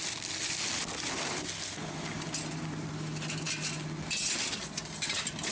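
Clear plastic bag stuffed with scrap wire crinkling and rustling as it is carried and handled, over a steady low hum.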